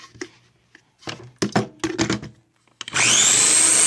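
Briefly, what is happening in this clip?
Small electric blender blending aloe vera gel and coconut oil: first a run of clicks and knocks as the lid and motor top are fitted.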